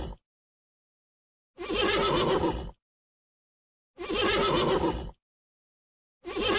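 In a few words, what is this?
animal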